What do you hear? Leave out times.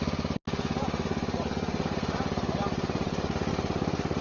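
Small electric stone grinding mill running steadily, grinding seeds into a paste that flows from its spout: a loud hum with a fast, even pulsing.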